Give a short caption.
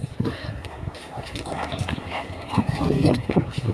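Irregular light clicks and scuffs as a Labrador moves about on concrete, her claws tapping the ground.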